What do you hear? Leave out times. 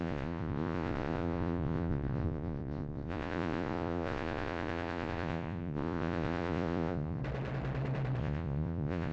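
Aircraft machine guns firing in long rapid bursts, with short breaks between them, over the steady low drone of aircraft engines.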